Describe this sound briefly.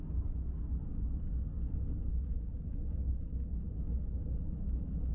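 Motorhome driving on an open road, heard from inside the cab: a steady low rumble of engine and road noise.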